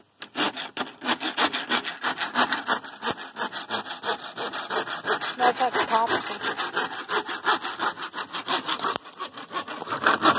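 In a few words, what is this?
hand saw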